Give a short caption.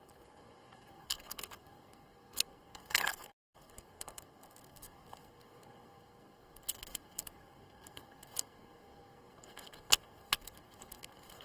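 Intermittent scraping, tapping and clicking of hands at a workbench: a hobby knife cutting a small piece of thin wood and parts handled against a foam airframe, over a faint steady hum.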